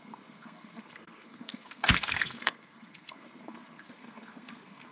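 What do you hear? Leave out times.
Water sloshing and trickling.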